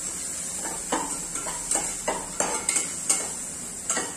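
Steel spatula scraping and knocking against an aluminium pressure cooker while a thick spice masala is stirred, in short irregular strokes over a steady high hiss.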